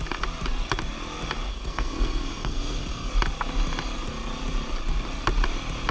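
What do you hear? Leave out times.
Beta four-stroke enduro dirt bike running on rough single track, with frequent sharp knocks and clatter over the engine.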